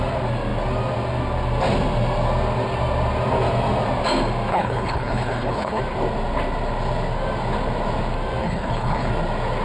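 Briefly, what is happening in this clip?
Automated side-loader garbage truck idling steadily while its arm lifts a wheeled cart, empties it into the hopper and sets it down.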